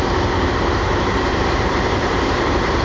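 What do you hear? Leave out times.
A boat's engine running steadily, heard from on board: a loud, even drone with a deep rumble.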